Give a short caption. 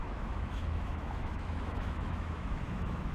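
Steady low rumble of city road traffic.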